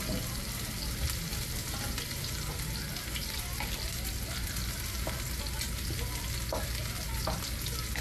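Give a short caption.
Skillet of chicken, vegetables and broth sizzling steadily on a gas burner. Now and then a metal slotted spoon clinks against the pans as noodles are scooped in and stirred.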